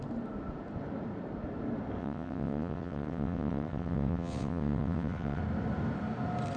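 Tatra T4D tram set approaching along the street: a steady low rumble of wheels on rails that grows slightly. A thin steady whine joins in for the last couple of seconds.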